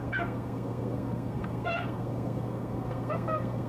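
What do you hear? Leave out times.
Monk (Quaker) parakeet laughing hysterically.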